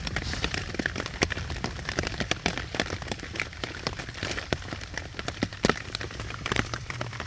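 Rain pattering on a tarp overhead: a steady, irregular scatter of sharp drop ticks.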